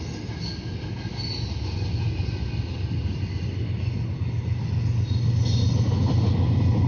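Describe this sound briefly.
Double-stack intermodal well cars rolling past, steel wheels on the rails with a squeal now and then.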